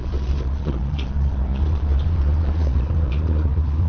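Soft rustling of a plush toy being handled close to the microphone, over a steady low rumble that grows a little stronger after about a second.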